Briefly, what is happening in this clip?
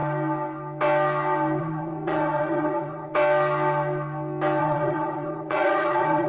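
Bronze church bells swinging in their tower and struck by their clappers, recorded up close in the bell chamber.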